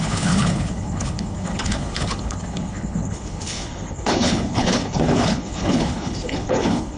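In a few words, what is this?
scraping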